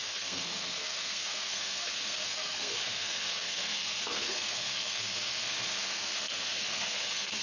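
Pieces of fresh mackerel tuna (tongkol) deep-frying in hot oil in an aluminium wok: a steady sizzling hiss with a few small pops late on.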